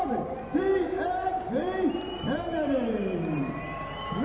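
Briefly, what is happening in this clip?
A ring announcer's voice over the arena PA, declaring the fight result in drawn-out words.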